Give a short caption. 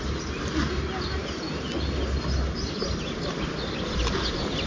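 Small birds chirping and twittering again and again, over a low rumble of outdoor background noise.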